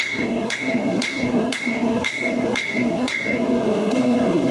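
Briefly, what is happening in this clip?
Hand hammer striking a red-hot steel gladius blade on an anvil as it is forged.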